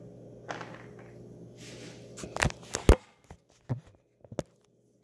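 A few sharp knocks and clicks of handling, the loudest about three seconds in, over faint room noise.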